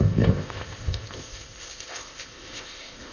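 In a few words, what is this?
handling noise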